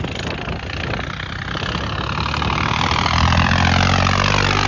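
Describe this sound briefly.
Farmtrac tractor's diesel engine being revved hard as it drives, its note rising and falling.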